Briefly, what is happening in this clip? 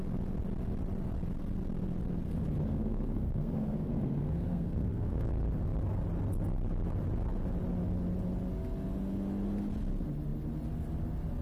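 Renault Twingo 1.2-litre four-cylinder engine running hard at high revs, heard from inside the cabin over heavy road and tyre noise.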